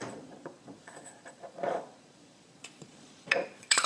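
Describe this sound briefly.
A small glass jar and its metal screw lid being handled, with small metal pieces clinking and rattling against the glass.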